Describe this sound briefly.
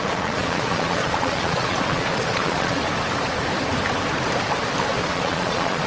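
Steady rushing of a woodland stream, an even wash of water noise.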